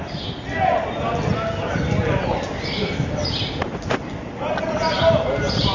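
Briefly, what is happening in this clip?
Football players calling and shouting to one another across an open pitch during a practice game.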